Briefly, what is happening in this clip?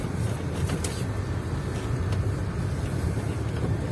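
Car cabin noise while driving on an unpaved, potholed dirt road: a steady low engine and tyre rumble.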